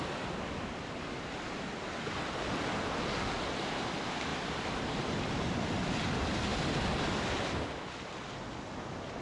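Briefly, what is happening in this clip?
Ocean surf washing onto the shore, with wind on the microphone; the wash swells louder several times as waves break.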